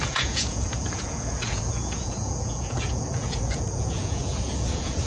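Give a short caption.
Steady high-pitched chorus of insects.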